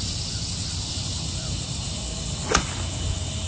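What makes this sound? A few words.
golf club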